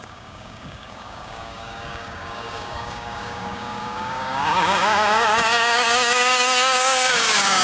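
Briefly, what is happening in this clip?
Small 27cc two-stroke gas engine of a radio-controlled monster truck revving as the truck drives about.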